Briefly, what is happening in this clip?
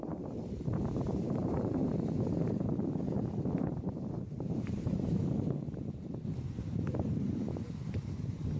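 Wind buffeting the microphone: a gusty low rumble that swells and drops unevenly throughout.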